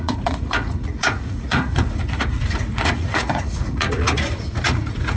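A screwdriver working motherboard screws out of a steel computer case: a run of irregular sharp metal clicks and taps, the loudest about one and a half seconds in.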